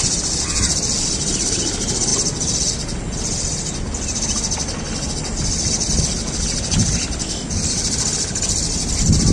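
Steady high-pitched chorus of insects, over low rumbling noise, with a short dull thump near the end.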